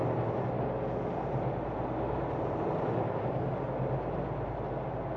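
Semi-truck's Cummins X15 diesel engine running steadily at low speed, heard from inside the cab.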